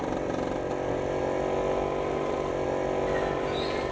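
Vespa scooter engine running at a steady speed while riding along the road.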